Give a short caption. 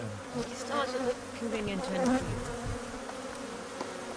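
A honeybee colony buzzing, a steady hum from many bees, with a few sharp knocks and clicks scattered through it.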